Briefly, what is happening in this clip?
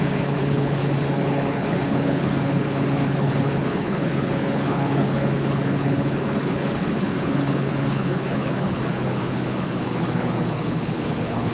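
Steady engine drone over a constant rushing noise, its tones drifting slowly up and down in pitch.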